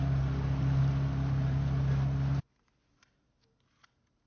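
A small boat's motor humming steadily with a hiss over it. It cuts off abruptly about two and a half seconds in, leaving near silence with a few faint clicks.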